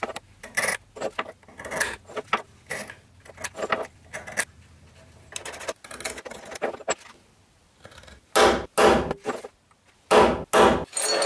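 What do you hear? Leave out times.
Hammer striking small steel brackets on a steel workbench: a long series of sharp, irregular metallic blows with short ringing, some in quick runs, with lighter metal clatter between them.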